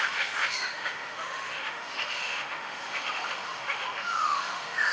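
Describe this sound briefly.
Outdoor animal chorus.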